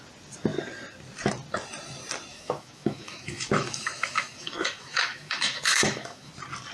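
Irregular clicks and soft taps of a utensil working in a bowl of shaving-foam slime mixture, at an uneven pace.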